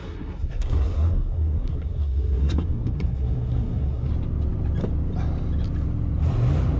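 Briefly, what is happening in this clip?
Engine of an old GMC pickup running, heard from inside the cab.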